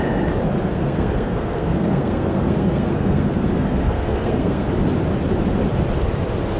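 Wind buffeting the microphone over waves washing on the jetty rocks, a steady low rush. A sharp click at the very start is followed by a short high whir, and another sharp click comes near the end.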